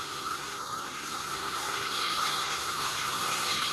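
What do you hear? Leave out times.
Sawmill band saw running steadily, its blade ripping lengthwise through a thin plank of light wood; a continuous, even hiss-like machine noise without breaks.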